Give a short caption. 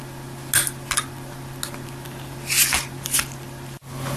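Flush cutters snipping component leads on a circuit board.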